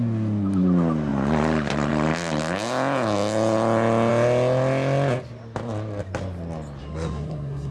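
Peugeot 208 rally car's engine coming off the throttle, then accelerating hard, its pitch rising through the gears with a brief dip at a shift. The sound cuts off abruptly about five seconds in, then the engine is heard accelerating again, with another gear change near the end.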